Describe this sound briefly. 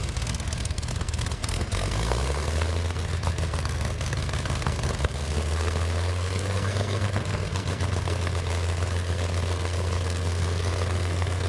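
Rolls-Royce Griffon 58 V12 aero engine running on a trailer-mounted test stand, propeller turning.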